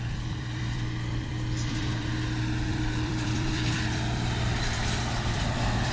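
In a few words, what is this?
tractor engine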